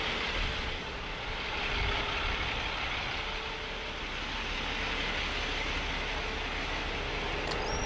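Semi truck running: a steady low engine rumble under a dense wash of noise, with a faint steady hum. A brief high squeak rises near the end.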